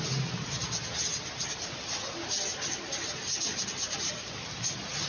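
Pen scratching on paper while writing out words by hand: faint, quick, irregular strokes.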